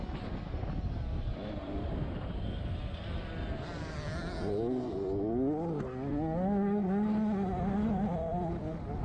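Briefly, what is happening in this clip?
Motocross bike engine revving hard, its pitch climbing and dropping back several times as the rider works the throttle and gears.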